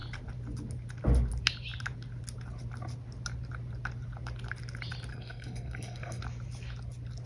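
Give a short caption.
Cat eating wet food from a tray: a steady run of small wet licking and chewing clicks.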